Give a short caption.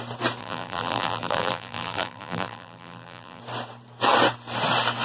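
Blue plastic bubble wrap being crinkled, torn and pulled off a resin bust, in uneven rustling bursts.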